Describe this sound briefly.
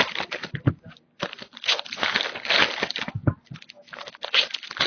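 Crinkling and rustling of foil trading-card pack wrappers and cards being handled, in irregular bursts.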